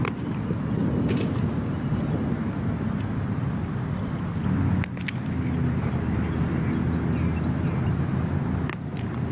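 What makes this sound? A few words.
wind noise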